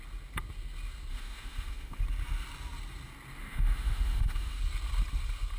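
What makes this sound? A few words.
skiing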